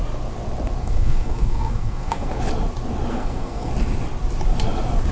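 A steady low hum with a few faint clicks, then a short rustling scrape near the end as hands take hold of the square painted canvas panel on the cardboard-covered table.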